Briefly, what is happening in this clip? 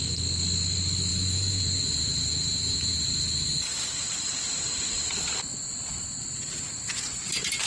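Metal tongs clinking and scraping on a cast-iron Dutch oven lid as hot coals and ash are cleared off it, in two bursts of rapid sharp clicks.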